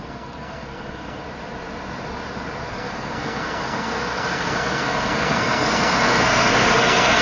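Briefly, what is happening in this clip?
Highway traffic passing.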